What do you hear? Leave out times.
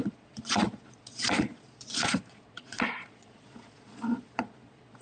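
Kitchen knife dicing a sweet Vidalia onion on a wooden cutting board.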